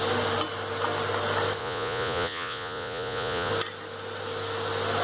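Thin raw cassava slices sizzling as they deep-fry in hot oil in an iron wok, a steady dense hiss over a low hum, with a few sharp clicks of a metal ladle against the pan. The sound cuts off abruptly near the end.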